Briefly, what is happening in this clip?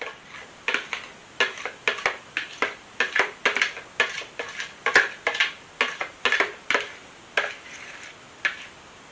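Aluminium foil being handled and crinkled.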